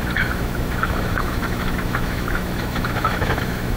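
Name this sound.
water pouring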